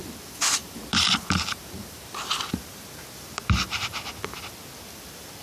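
A flashlight being handled against python eggs and granular incubation substrate: a string of short scratching and rustling sounds, with a sharp knock about three and a half seconds in.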